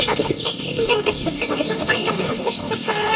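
Chickens clucking, in short calls near the start and twice near the end, over many quick ticks of a rooster's beak pecking feed from a steel bowl.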